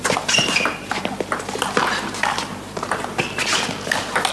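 Table tennis rally: a celluloid ball ticking sharply off rubber-covered bats and the table top, several hits at an uneven pace as an attacker plays against a chopping defender.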